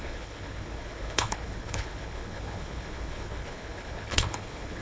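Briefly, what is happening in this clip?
Computer keyboard keys being tapped in short scattered runs, about ten clicks in all, several in quick pairs.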